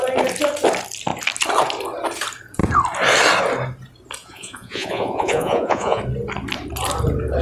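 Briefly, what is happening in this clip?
Close-miked chewing and biting of rice and rajma (kidney-bean curry) eaten by hand, a quick run of short clicks.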